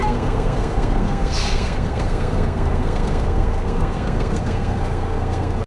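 Motorhome's engine and tyres heard from inside the cab as a steady low rumble while it creeps across grass. A short high whine from a dog in the cab fades out right at the start, and the rumble cuts off suddenly near the end.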